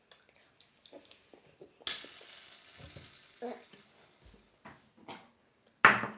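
Jelly beans clicking and rattling as a hand picks through them in a plastic bowl, with scattered light handling clicks and a short, louder noisy burst about five and a half seconds in.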